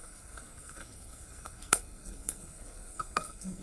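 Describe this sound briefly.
A few scattered, sharp light taps and clicks of kitchenware being handled on a table.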